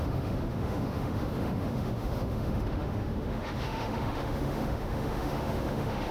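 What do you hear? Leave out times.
Wind buffeting the microphone on a speedboat under way, over the steady drone of its engine and the rush of the wake.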